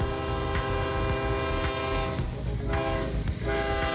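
CSX freight diesel locomotive's multi-chime air horn sounding a long held chord as the train passes close by; the chord wavers and dips in pitch about two and a half seconds in as the locomotive goes past. Underneath, the locomotive's engine rumbles and the wheels click over the rail joints about once a second.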